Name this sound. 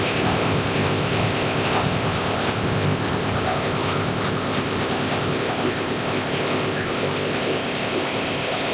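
freight train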